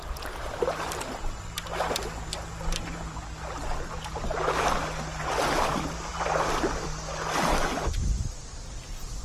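Wading through shallow river water, a splashing swish with each stride about once a second. A low rumble near the end.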